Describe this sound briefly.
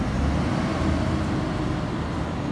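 Airbus A320's CFM56 jet engines passing overhead.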